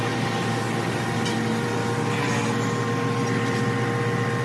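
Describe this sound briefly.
An engine running steadily: a constant mechanical hum with a few steady whining tones over it, holding the same level throughout.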